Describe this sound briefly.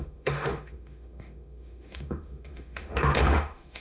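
Tape and scissors being handled on a wooden tabletop: tape pulled off its roll and snipped.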